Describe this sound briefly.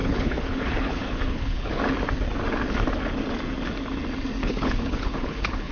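Ibis Ripmo mountain bike rolling fast down loose, dusty dirt singletrack: a steady rush of tyres on dirt and grit, with a constant clatter of small knocks as the bike rattles over braking bumps.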